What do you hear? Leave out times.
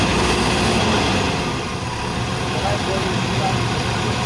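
JCB 3DX backhoe loader's diesel engine running steadily under load while the backhoe digs a trench.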